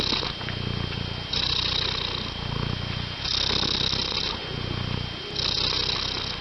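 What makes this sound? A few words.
cat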